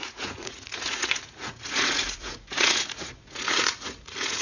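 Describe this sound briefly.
Hands squeezing and kneading crunchy granular slime full of rice-grain-like beads, giving a dense crackling and crinkling.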